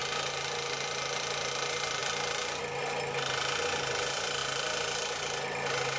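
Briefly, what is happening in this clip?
Scroll saw running with its blade cutting through a thick poplar spoon blank, a steady machine sound.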